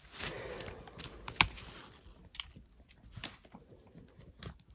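Scattered clicks and taps, with a short rustle about half a second in and one sharp, louder click about one and a half seconds in.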